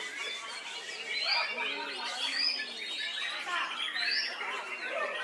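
White-rumped shama and other caged contest songbirds singing at once in a dense tangle of whistles and chatters, with a few sharp rising whistles standing out. A murmur of crowd voices runs underneath.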